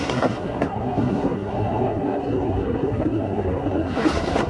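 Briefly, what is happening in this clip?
Drill press motor running steadily, with about four louder surges as the twist bit bores through plywood.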